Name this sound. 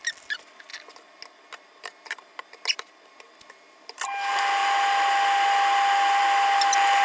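frying pan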